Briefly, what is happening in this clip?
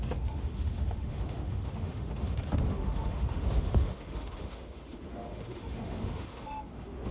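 Shopping cart rolling over a store floor: a steady low rumble from its wheels.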